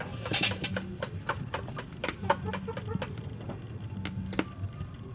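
A dove cooing in low, repeated phrases, over many scattered sharp clicks and knocks.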